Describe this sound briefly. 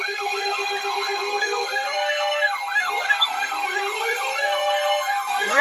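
Several weather alert radios sounding their alarms at once for a severe thunderstorm warning.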